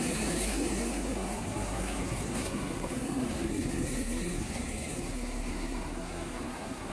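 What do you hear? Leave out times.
Road traffic passing close by: trucks and motorcycles going past with tyre noise and engine rumble.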